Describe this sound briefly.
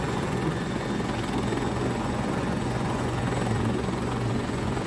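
Helicopter sitting on the pad with its turbine engines and main rotor running: a loud, steady rotor beat with a thin, high, steady turbine whine above it.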